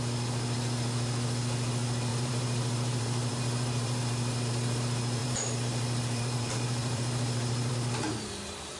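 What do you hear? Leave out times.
Belt grinder running steadily with a strong motor hum and the hiss of a 400-grit Trizact belt sharpening a knife's edge.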